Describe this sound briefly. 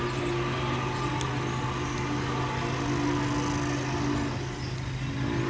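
Steady mechanical running hum of a vehicle, a low drone with a few steady tones.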